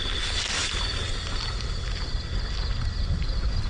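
Outdoor wind buffeting the microphone, an uneven low rumble, with a brief hiss just under a second in.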